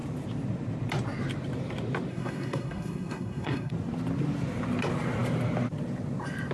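Stock plastic grille of a 1998–2002 Camaro being ripped out of the front bumper cover by hand, with four sharp snaps and a few smaller clicks as it pulls free of the retainer nuts on its back.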